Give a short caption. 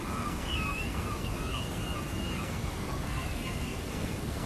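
A flock of sandpipers and plovers calling.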